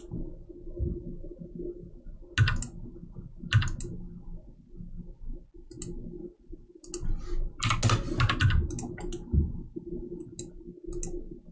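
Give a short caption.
Computer mouse and keyboard clicking at irregular intervals as pattern pieces are edited, over a steady low hum.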